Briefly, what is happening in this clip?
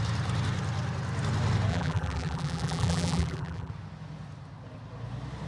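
T-34/85 tank's V12 diesel engine running as the tank drives on a dirt track, with its steel tracks clattering.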